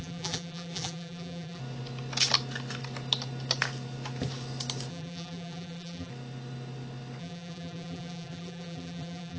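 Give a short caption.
Computer keyboard keystrokes.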